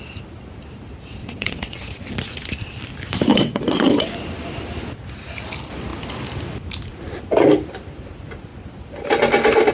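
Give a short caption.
Close-up hand handling of plastic packaging and containers: separate bursts of plastic crinkling and tearing mixed with sharp clicks and taps.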